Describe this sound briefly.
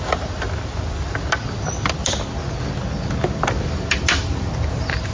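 Small magnets sewn into the hem of a mosquito-net window sock clicking onto the steel of a car door as the net is pulled down and pressed into place. The clicks are sharp and separate, some in close pairs.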